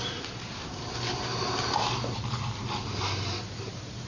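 Chef's knife sawing through a grilled sourdough sandwich's toasted crust on a wooden cutting board, faint and scratchy, with one sharp tap about two seconds in.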